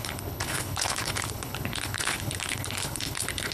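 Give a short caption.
Small plastic craft-packaging bag crinkling and crackling as it is unsealed and opened by hand: a run of irregular rustles and crackles.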